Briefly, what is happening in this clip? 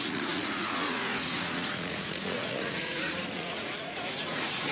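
Several dirt bike engines revving up and down as they ride the motocross track, the pitch rising and falling with each change of throttle.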